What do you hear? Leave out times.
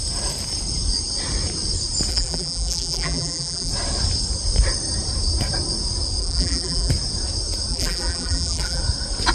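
Steady insect chorus, a continuous high-pitched shrill holding two unchanging pitches. Underneath runs a low rumble with occasional soft knocks.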